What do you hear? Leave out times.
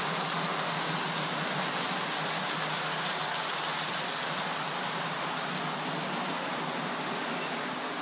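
Model train running along the layout's track.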